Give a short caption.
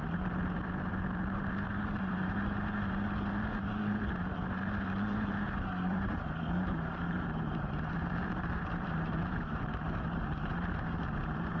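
Dirt bike engine running continuously while being ridden, its pitch rising and falling gently with the throttle.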